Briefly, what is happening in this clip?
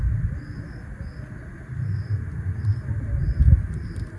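Wind buffeting the microphone in uneven gusts, over insects calling.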